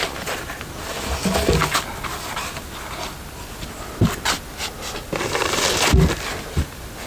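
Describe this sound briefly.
Hand work in a pit of loose soil: scattered sharp knocks and clicks from tools and timber, with short bursts of scraping and rustling in the dirt.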